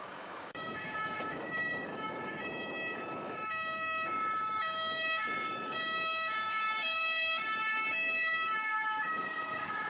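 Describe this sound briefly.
French two-tone emergency sirens alternating between two pitches over city traffic.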